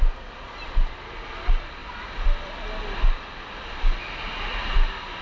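Indoor water park ambience: a steady wash of rushing and splashing water, with a deep thump about every three-quarters of a second.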